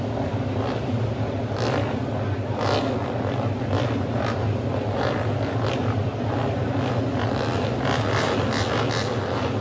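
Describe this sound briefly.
MotoGP racing motorcycles' engines running as the field goes along the main straight, heard from the grandstand, with pitches rising and falling as bikes go past.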